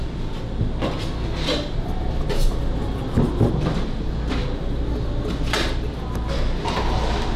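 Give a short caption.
Kitchen work clatter: scattered knocks and clinks of utensils, pans and dishes on hard counters during barbecue slicing and order prep, over a steady low hum.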